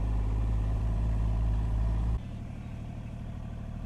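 A vehicle engine running steadily at low revs. About two seconds in, it drops suddenly to a quieter, faster-pulsing engine sound.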